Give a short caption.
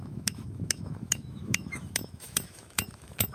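The poll of a hatchet hammering a thin metal tent stake into the ground.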